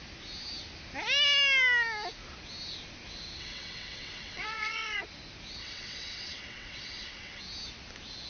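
A domestic cat meowing twice: a long meow that rises and then falls about a second in, and a shorter one about halfway through.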